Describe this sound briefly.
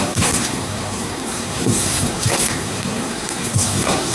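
Thick cake batter being beaten by hand in a steel bowl.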